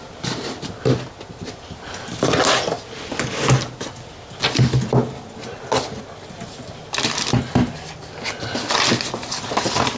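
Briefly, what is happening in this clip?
Small cardboard boxes being slid and set down on a tabletop and paper booklets handled: a string of irregular knocks and short rustles.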